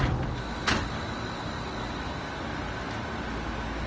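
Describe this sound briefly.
Car cabin noise while driving on a highway, with a low rumble from the road and engine.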